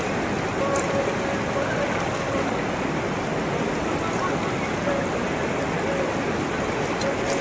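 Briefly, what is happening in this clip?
Steady rush of a fast mountain river flowing around boulders.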